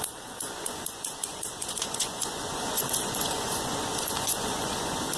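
Beaded jewelry clicking and clinking lightly as it is handled: a quick run of small clicks over the first couple of seconds, then a few scattered ones.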